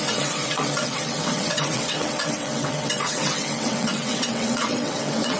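Metal slotted spoon stirring and scraping minced meat in an aluminium saucepan, with irregular clinks against the pan over a steady sizzle as the keema cooks in its liquid.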